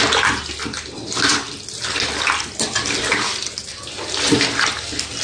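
Hands squeezing and mashing marinated chicken pieces with sliced onions and ginger-garlic paste in a steel bowl: soft, wet squishing in irregular bursts.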